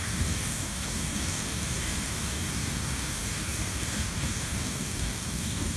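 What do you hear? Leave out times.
Steady rushing of water pouring over a concrete dam spillway, with a low rumble underneath.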